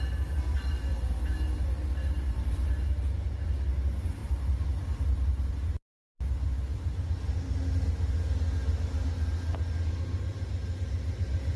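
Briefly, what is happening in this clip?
Amtrak GE P42DC diesel locomotive's engine running with a deep, steady rumble close by at the platform.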